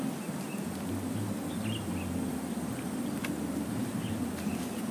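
Outdoor ambience: a steady low hum, with faint bird chirps now and then and a couple of short, sharp clicks.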